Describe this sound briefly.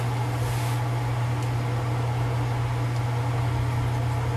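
Electrolux LFE10 front-load washing machine draining, its drain pump running with a steady hum.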